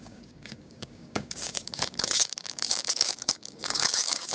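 A foil trading-card pack being torn open by hand, the wrapper crinkling with rapid crackles from about two seconds in, after a few light handling clicks.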